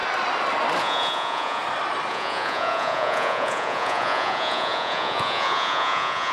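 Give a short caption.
Busy, echoing volleyball gym: many voices chattering and calling over each other, with volleyballs being hit and bouncing on the hardwood floor and short high-pitched squeals coming again and again.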